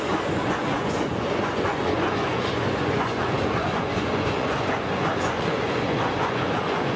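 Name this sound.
freight train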